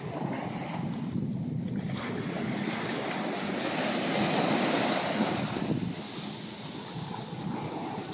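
Small ocean waves breaking and washing along the shore, with wind buffeting the microphone; a wave's wash swells up about halfway through.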